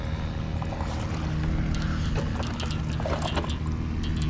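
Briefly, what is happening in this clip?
A steady, low mechanical drone holding one even pitch, of the engine kind.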